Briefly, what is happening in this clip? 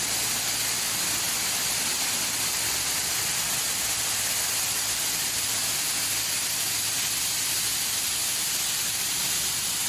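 Superior Sidetrac 700 touch-free car wash spraying high-pressure water over the car, a steady rushing hiss.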